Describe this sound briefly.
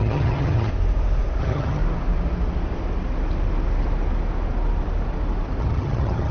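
Road traffic on a busy city street.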